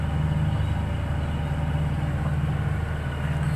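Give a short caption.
A ship's engine running with a steady low drone.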